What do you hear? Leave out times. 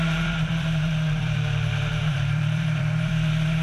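Kawasaki Versys 1000's inline-four engine running while riding, over a steady rush of wind and road noise. The engine note wavers a little in pitch.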